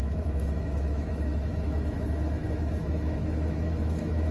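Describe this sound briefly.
City bus running along the road, heard from inside the passenger cabin.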